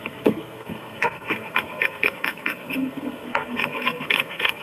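Kitchen knife chopping vegetables on a cutting board: quick knocks, about four a second, in two runs with a short pause between them.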